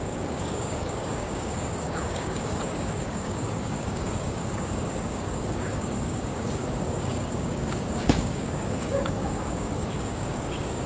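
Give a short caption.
Steady, high-pitched insect chorus over a faint outdoor background.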